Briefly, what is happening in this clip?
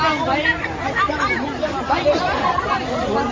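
Speech only: several people talking over one another, a crowd's chatter.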